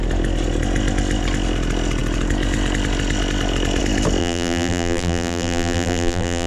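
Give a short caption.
Chainsaw running and cutting into a tree stump.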